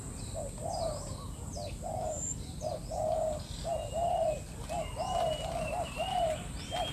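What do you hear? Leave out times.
Spotted doves cooing over and over in short runs of two or three notes, with small birds chirping higher up in the background.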